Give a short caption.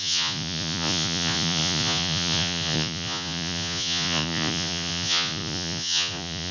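Ground pork and minced carrots, celery and garlic sizzling in oil in a metal wok, with a metal spatula scraping and knocking against the pan at irregular moments as the mixture is stirred.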